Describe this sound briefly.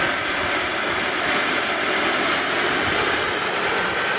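Radio-controlled scale model helicopter flying: rotor noise with a high, steady whine from its drive.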